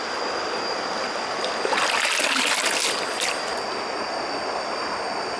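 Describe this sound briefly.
Steady rush of a flowing forest stream under a constant high insect drone, with a few brief louder noises.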